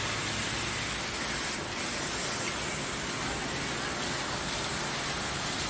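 Automatic tunnel car wash running: a loud, steady hiss of its equipment with a low hum underneath.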